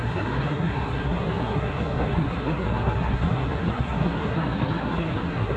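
Steady, unbroken rumbling noise, heaviest in the low end, with a hiss over it and no distinct events.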